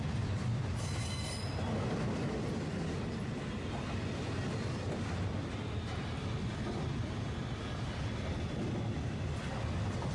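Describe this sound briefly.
Freight train cars rolling past.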